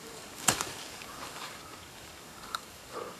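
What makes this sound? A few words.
rustling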